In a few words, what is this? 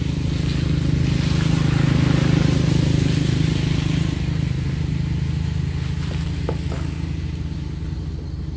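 vehicle engine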